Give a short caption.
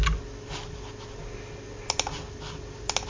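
Computer keys clicking a few times over a faint steady hum.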